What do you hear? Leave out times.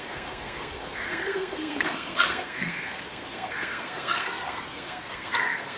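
Crows cawing.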